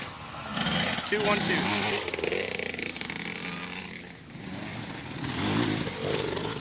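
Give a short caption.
Dirt bike engine revving up and down as it rides past along a trail, the pitch rising and falling with the throttle.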